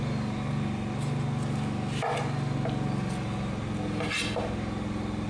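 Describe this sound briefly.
Hands squishing and tossing seasoned fresh wakame seaweed in a stainless steel bowl, with small wet clicks.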